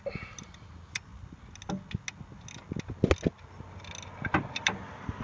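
Hand ratchet clicking and metal tools clinking as a 12 mm bolt on the serpentine belt tensioner bracket is undone: scattered sharp clicks, with small clusters about three and four and a half seconds in.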